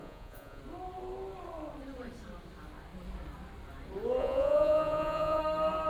Daniao, Dawu Township, Taitung County - In aboriginal tribal streets
Paiwan people, birds sound, In aboriginal tribal streets, traffic sound
Taitung County, Dawu Township, 大鳥聯外道路, 4 April 2018